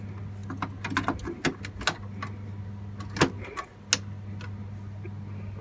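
Light clicks and knocks of a video card being fitted back into the expansion slot and retention bracket of an HP Z620 workstation's metal chassis, the loudest two knocks near the middle; after that only a low steady hum remains.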